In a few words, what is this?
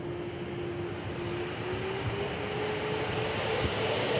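passenger train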